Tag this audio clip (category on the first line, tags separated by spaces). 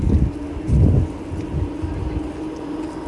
Sound effects > Vehicles
city field-recording Tampere traffic tram